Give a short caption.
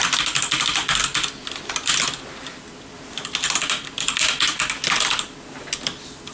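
Typing on a computer keyboard.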